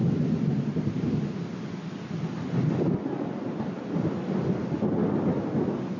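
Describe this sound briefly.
Steady tropical rain.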